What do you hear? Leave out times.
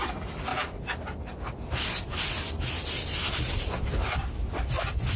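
Hands handling and pressing sheets of 2 mm EVA foam flat on a tabletop.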